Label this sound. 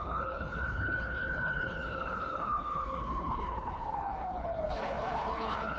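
fire truck siren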